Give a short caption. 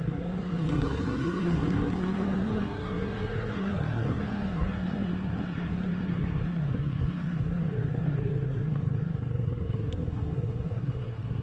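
Motorcycle engine running under way, heard from the rider's seat.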